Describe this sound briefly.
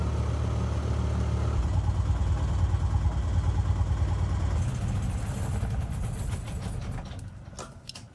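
A sailboat's inboard Bukh marine diesel runs steadily while motoring.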